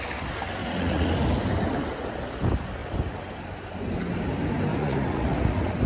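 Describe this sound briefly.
City street ambience: a motor vehicle's engine running with a low hum, wind buffeting the microphone, and a few short knocks.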